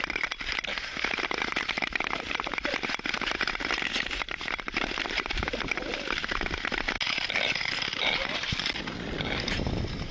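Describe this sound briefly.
Nordic tour skates gliding and scraping over black lake ice, a steady hiss full of sharp clicks and ticks.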